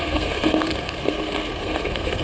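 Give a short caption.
Mountain bike riding down a dirt and rock singletrack: steady tyre noise on dirt and loose stones with frequent sharp rattles and knocks from the bike.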